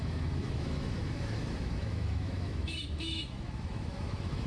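Steady low rumble of a motorcycle ride through slow, crowded traffic, with two short vehicle-horn toots about three seconds in.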